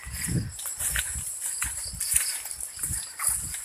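Footsteps walking over grass and soft ground, irregular low thumps with rustling from the handheld camera.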